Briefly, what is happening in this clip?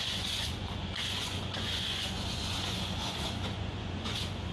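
Hand trowels and floats scraping and spreading screed over a cement-rendered wall, in repeated irregular strokes with an occasional knock of the tool, over a steady low hum.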